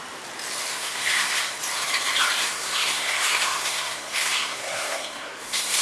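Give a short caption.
Wet squelching of a plastic-gloved hand working fish pieces through a thick spice-and-gram-flour marinade paste, in irregular short bursts.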